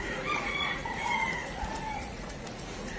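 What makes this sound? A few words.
rooster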